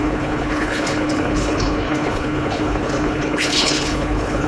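Half a lime squeezed by hand, the juice dripping into a small bowl of sour cream, with faint squishing of the fruit. A steady low hum runs underneath.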